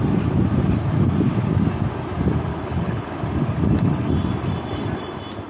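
A low, uneven rumble with no speech, fading out near the end.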